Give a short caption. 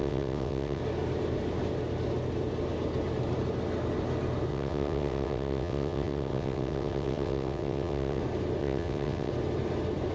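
The B-17 Flying Fortress's Wright R-1820 Cyclone radial engines running steadily at low power just after start, heard from inside the fuselage as a deep, even rumble.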